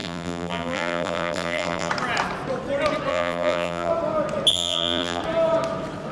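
Spectators talking in a gym, with scattered sharp knocks, and one short, loud referee's whistle blast a little past halfway through, starting the wrestling bout.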